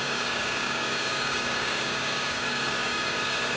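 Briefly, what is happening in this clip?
Milling machine running steadily while a chamfer mill cuts a chamfer along the edge of a metal part, a continuous machine hum with a steady whine.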